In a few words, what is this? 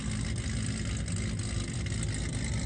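car engine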